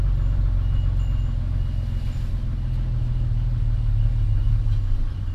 Amphoe Phunphin, Chang Wat Surat Thani, Thailand - Bus in Surathani - dick und rot und uralt
A bus from the train station to the center of Surathani. The vehicle is amazing, around 50 years old, very slow, a beautiful sound, picking up people wherever someone shows up.